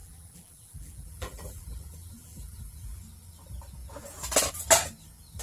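Chicken simmering in soy sauce and water in a wok: a low steady rumble with faint bubbling. About four seconds in come two loud metal clanks about half a second apart, from cookware being handled.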